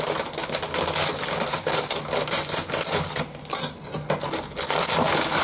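Scissors snipping through a plastic food packet, then the plastic wrapper crinkling and crackling as it is handled, in a dense run of small irregular clicks.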